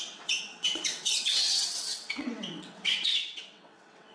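Baby macaque giving a rapid run of short, high-pitched squeaks and squeals, one longer cry in the middle, that die away after about three and a half seconds.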